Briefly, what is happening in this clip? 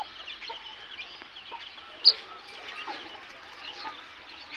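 Domestic hen clucking low with her young chicks peeping, short high cheeps scattered throughout.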